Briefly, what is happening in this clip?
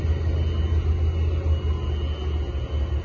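Tracked excavator's diesel engine running under load as it swings its arm and digs, a steady low rumble.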